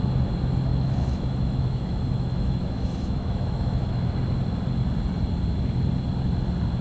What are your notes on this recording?
Top of Mt. Bonnell, Austin, Tx. Overlooking river. Field, Nature.